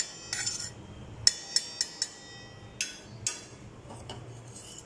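Metal fork clinking and scraping against a stainless steel bowl while boiled potatoes and spices are broken up and mixed. About ten irregular clinks, each with a short metallic ring; the loudest comes about one and a half seconds in.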